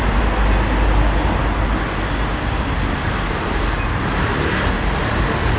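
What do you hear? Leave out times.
Steady low rumble of road traffic with no distinct events.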